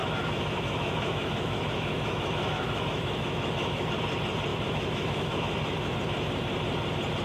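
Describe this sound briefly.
Alsthom AHK diesel-electric locomotive idling at standstill at close range: a loud, unchanging engine rumble with a steady hum.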